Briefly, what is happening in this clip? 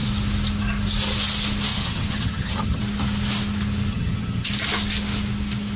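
Dry cut branches and brush rustling and crackling as they are pulled and dragged by hand, in several short bursts, with a couple of dull thuds. A steady low hum runs underneath.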